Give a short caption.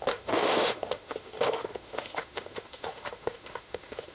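Close-miked eating of jjajang instant noodles.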